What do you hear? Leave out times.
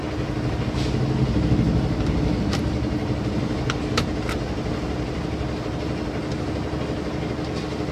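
A circuit board being handled and fitted back into an amplifier chassis: a few light clicks and knocks over a steady low background drone with a faint steady tone.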